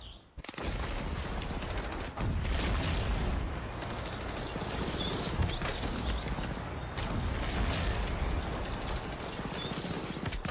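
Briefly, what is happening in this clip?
Outdoor ambience: wind buffeting the microphone with a low rumble, while songbirds chirp and trill now and then.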